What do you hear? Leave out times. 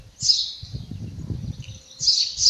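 Small birds chirping.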